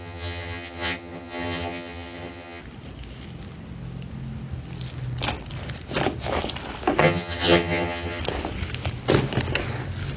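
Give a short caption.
Hands kneading and squishing glossy slime mixed with beads and sequins: sticky crackles and sharp pops of trapped air, coming in quick clusters.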